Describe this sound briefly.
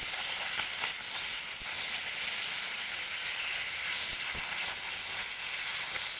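Oxy-acetylene cutting torch hissing steadily, its oxygen jet burning through a rusty steel shaft, with a few faint ticks.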